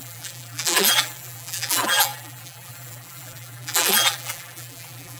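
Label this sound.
sewing machine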